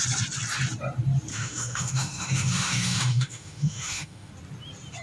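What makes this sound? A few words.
nylon fabric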